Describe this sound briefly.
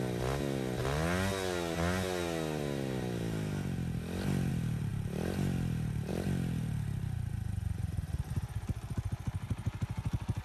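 Honda Astrea Grand's single-cylinder four-stroke engine revved through a hollowed-out Supra X 125 FI muffler: a quick run of short throttle blips, one longer rev rising and falling, a few more blips.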